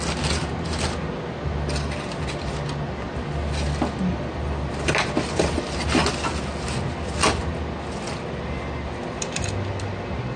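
Light handling noises of a small 3D-printed plastic part being moved over the plastic box: a few short, sharp clicks and scrapes, the clearest about halfway through, over a faint low steady hum.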